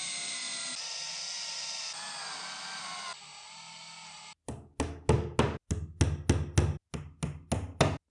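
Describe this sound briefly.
Cordless drill driving screw-in dowels into the edge of a chipboard furniture panel, its motor whining and shifting in pitch.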